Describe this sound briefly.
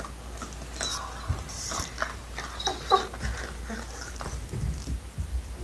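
Puppy and adult dog chewing and tussling over a hard chew bone, with scattered gnawing clicks and scuffles.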